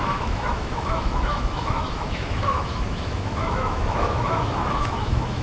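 Caged crested tit (chi chi mào, a tit of the family Paridae) calling: faint, quick clusters of short chattering notes.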